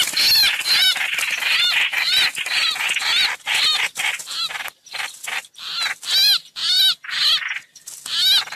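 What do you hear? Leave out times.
Red-whiskered bulbuls calling in a dense, rapid stream of harsh, overlapping notes: the agitated calling of bulbuls fighting.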